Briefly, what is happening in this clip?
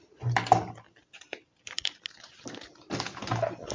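Utility knife cutting through the excess skateboard grip tape along the deck's edge: a run of short, irregular scratchy strokes with brief pauses between them.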